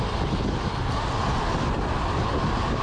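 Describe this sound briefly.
Steady wind rushing over the microphone of a handlebar-mounted camera on a bicycle riding at speed, a constant buffeting rumble with no breaks.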